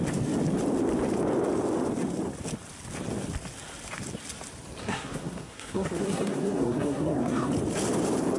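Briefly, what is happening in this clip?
Giant Trance mountain bike ridden fast over dirt singletrack strewn with dry fallen leaves: tyres rolling and crunching through the leaves, with knocks and rattles from the bike over bumps.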